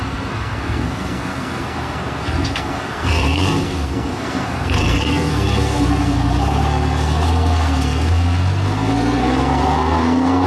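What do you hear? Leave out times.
Exhaust of a 2006 GMC Sierra's 4.3-litre V6 through a Flowmaster Super 10 muffler and side-exit dual tips, running with a deep rumble.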